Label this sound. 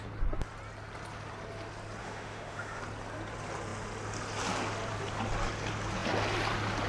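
ambient noise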